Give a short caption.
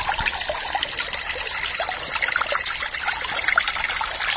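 Shallow stream trickling and babbling over a bed of pebbles and stones: a steady splashing hiss with fine crackles and no deep rumble.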